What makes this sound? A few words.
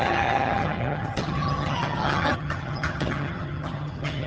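ball kicks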